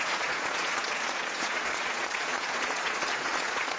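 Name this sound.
applause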